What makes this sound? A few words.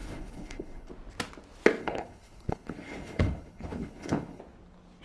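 thuds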